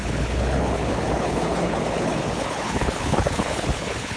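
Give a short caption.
Small motorboat's outboard engine running at a steady note, with wind on the microphone.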